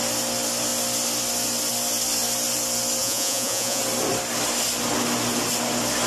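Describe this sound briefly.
Electric pressure washer running steadily, with the hiss of its water jet spraying on a window air conditioner's coils.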